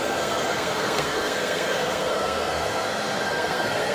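Robot vacuum cleaner running on its own: a steady whirr from its suction fan, with a faint motor whine, as it drives across a stone countertop.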